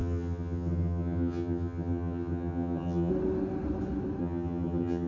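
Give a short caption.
St. Charles Line streetcar running along its track, heard from on board.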